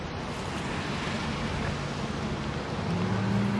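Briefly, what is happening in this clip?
Chevrolet Corvette C8 driving slowly: wind and road noise, getting gradually louder.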